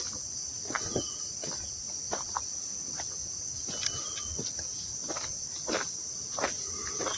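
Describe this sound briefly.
A steady, high-pitched insect chorus.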